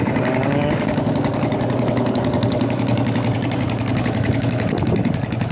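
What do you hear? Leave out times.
Small single-cylinder boat engine running steadily under way, its rapid, even firing pulses chugging throughout.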